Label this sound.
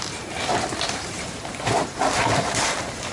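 plant pot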